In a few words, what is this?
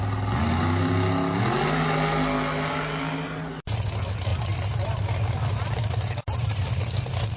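car engine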